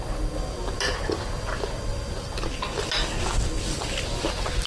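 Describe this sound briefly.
Close-miked chewing of a crunchy puffed-rice chatpate snack, with a few sharp clinks of a metal spoon against a ceramic plate.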